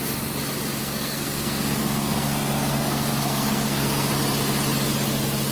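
1992 Jeep Cherokee XJ engine idling steadily at a fast idle of about 1500 rpm, exhaust run without a catalytic converter. The high idle is one the owner thinks may be normal for a cold engine that has not been started in three weeks.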